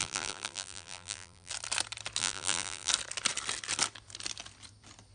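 Wrapper of a 1993-94 Topps basketball card pack crinkling and tearing as it is ripped open and the cards are pulled out. The crackling dies away about a second before the end.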